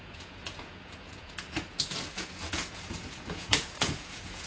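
Plastic shrink-wrap being torn and peeled off a cardboard box, crinkling and crackling in quick irregular snaps that grow busier and louder from about two seconds in, with two sharper snaps late on.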